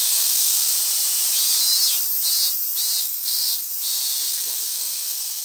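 Cicadas buzzing in the trees: a loud, high-pitched hiss that wavers with several brief dips midway and eases a little toward the end.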